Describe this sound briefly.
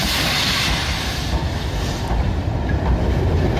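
BR Standard Class 4 2-6-4T steam tank locomotive 80080 hissing steam as it moves slowly along the platform road.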